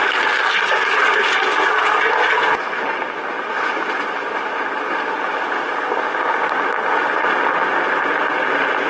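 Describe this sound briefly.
ATV engine running while riding over rough ground, with rattling.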